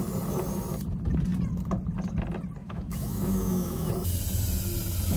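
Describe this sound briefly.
Cordless drill boring into aluminum framing angle in two runs.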